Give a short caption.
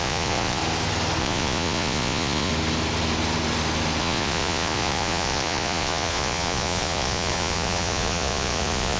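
Cessna 172 in flight heard from inside the cabin: the piston engine and propeller running steadily under a loud, even rush of air noise.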